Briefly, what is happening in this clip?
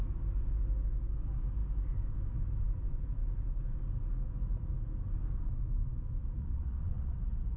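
Car driving along a town road, a steady rumble of engine and tyres heard from inside the cabin.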